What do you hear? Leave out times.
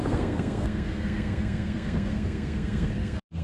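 Motorboat running at speed: outboard engine drone mixed with wind buffeting the microphone and water rushing past the hull.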